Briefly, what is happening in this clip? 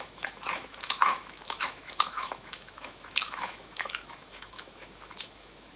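Close chewing of Takis rolled corn tortilla chips.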